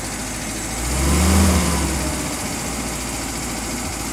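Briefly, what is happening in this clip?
Idling engine of a 1953 Willys CJ3A snowplow Jeep.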